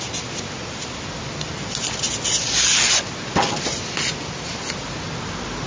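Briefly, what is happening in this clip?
Sheets of paper being handled and slid across one another, in a series of short rustling bursts.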